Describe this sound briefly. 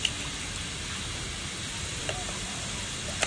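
A few light, sharp clicks and taps of a hand tool on the metal cutting head of a brush cutter, over a steady hiss.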